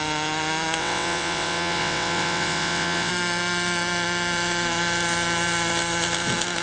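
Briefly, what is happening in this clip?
Angle grinder running steadily with a pitched motor whine.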